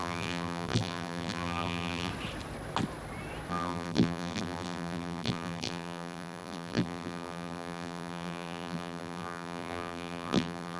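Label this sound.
hoe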